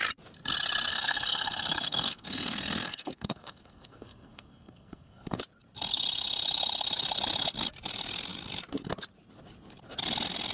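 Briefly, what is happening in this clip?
Hand hacksaw cutting aluminium plate clamped in a bench vice, sped up so the strokes run together into a fast, dense rasping. It comes in several stretches that start and stop abruptly, with quieter pauses between cuts.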